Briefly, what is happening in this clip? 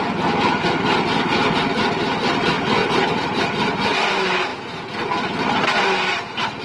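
Small engine driving a belt-driven blade-type forage chopper while leafy green branches are fed in and cut up, a loud steady mix of engine noise and chopping. The level dips briefly a few times.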